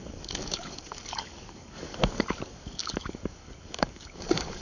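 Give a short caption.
Scattered small splashes, knocks and rustles of a hand holding a caught trout in shallow river water.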